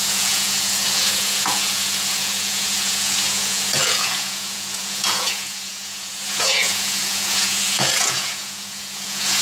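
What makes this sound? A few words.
frying pan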